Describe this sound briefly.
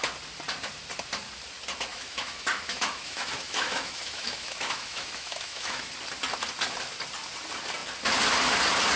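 Campfire crackling and popping.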